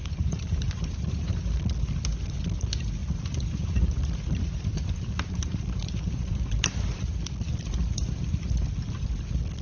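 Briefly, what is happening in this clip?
Split wood logs burning in a fireplace: scattered crackles and snaps over a steady low rumble.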